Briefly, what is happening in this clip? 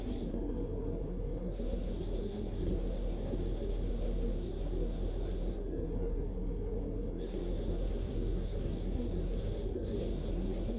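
DeVilbiss GTi gravity-feed spray gun hissing as it sprays primer, cut off briefly when the trigger is let go.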